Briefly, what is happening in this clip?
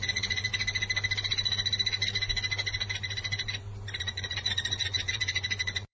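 Takur tenggeret barbet singing: long, rapid trills of quickly repeated notes at one steady pitch.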